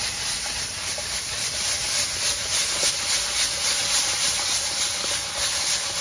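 Sliced opo squash sizzling in a hot wok as it is tossed, with the freshly added vegetarian fish sauce and oyster sauce hissing in the pan. The steady hiss swells a few times a second with the tossing.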